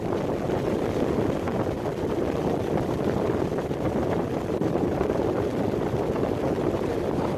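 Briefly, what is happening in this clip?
Motorboat under way, with wind buffeting the microphone.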